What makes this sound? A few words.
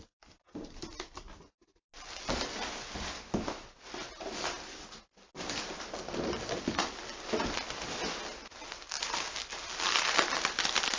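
bubble wrap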